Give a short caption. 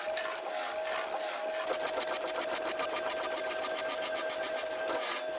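Electric power hacksaw running, its blade reciprocating through steel square tubing under coolant: a steady motor hum with a fast, even rasp of the teeth.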